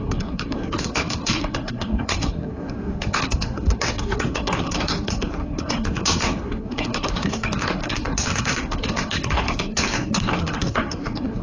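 Typing on a computer keyboard: quiet, quick, irregular runs of keystrokes.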